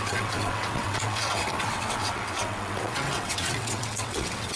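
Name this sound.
wiring harness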